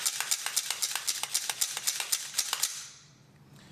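Rapid, even series of sharp metallic clicks, about five or six a second, from an AR-15 rifle being worked by hand after lubing, stopping about three seconds in.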